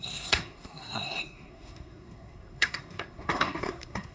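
Clicks, knocks and a ringing metallic clink from a Makita LS1012 sliding compound miter saw being set up by hand: the saw head tilted over to its 45-degree bevel and a wooden axe handle set against the fence and table. The clink comes right at the start; a quick run of knocks follows near the end.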